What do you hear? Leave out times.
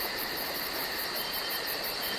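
Crickets trilling steadily at night, a constant high-pitched drone with a faster, very high pulsing trill above it. Under it runs the hiss of a trail camera's small microphone.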